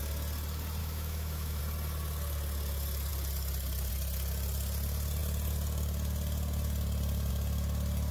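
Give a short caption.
The Kohler Magnum 18 hp opposed-twin engine of a Deutz-Allis 1918 Ultima garden tractor running steadily.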